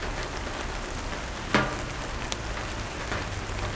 Mesaanitie, Oulu, Finland - Summer rain
Calm summer rain recorded from my open window. Cars driving by. Zoom H5, default X/Y module
30 June, 22:06